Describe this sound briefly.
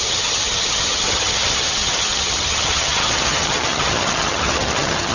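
Loud, steady rush of air over a high-power rocket's onboard camera during its climb after liftoff.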